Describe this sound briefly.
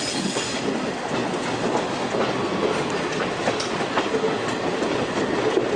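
Passenger train rolling along the track, heard from an open window of a Budd-Mafersa stainless-steel coach: a steady rumble of wheels on rails.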